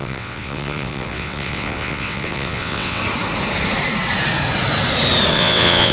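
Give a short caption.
B-52H Stratofortress taking off, its eight TF33 turbofan jet engines at takeoff power, growing steadily louder as the bomber lifts off and passes close overhead.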